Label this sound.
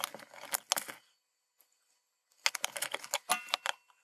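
LEDs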